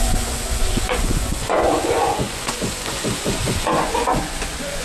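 Chicken pieces sizzling on a grill grate over embers, with metal tongs clinking against the grate and meat about seven times as the pieces are turned.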